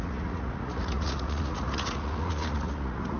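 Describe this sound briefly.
Steady low rumble of background traffic.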